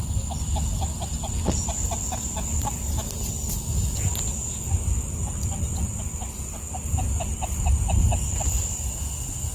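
Outdoor night ambience: a steady high insect drone, repeated quick runs of short low calls from an animal, and a low fluctuating rumble underneath.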